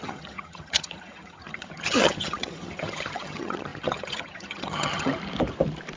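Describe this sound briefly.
Water lapping and splashing lightly against a small boat's hull and a wooden dock as the boat drifts in to a stop, with scattered light knocks and clicks.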